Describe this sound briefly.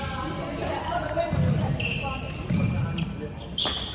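Badminton rally on an indoor wooden court: rackets strike the shuttlecock again and again with sharp hits, and shoes squeak and thud on the floor, all echoing in the large hall. Players' voices are heard now and then.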